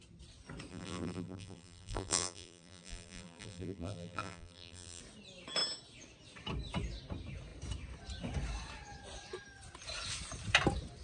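Scattered metal clinks and scrapes as a Mahindra Bolero 4x4's front axle shaft, with its universal joint, is worked out of the steering knuckle by hand.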